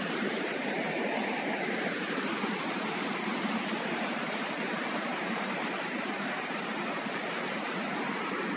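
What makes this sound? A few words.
waterfall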